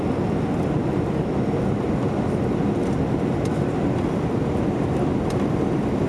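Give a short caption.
Cabin noise of an Airbus A319 on approach, heard from a seat over the wing: a loud, steady rush of engine and airflow with a faint, even hum.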